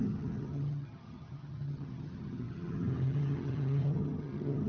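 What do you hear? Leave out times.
2011 BMW 528i's straight-six engine revved repeatedly through a Rich's Street Demon cat-back exhaust with a single performance muffler and dual staggered tips.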